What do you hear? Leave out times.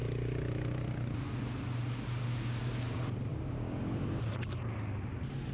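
A motor vehicle's engine running steadily with road and wind noise.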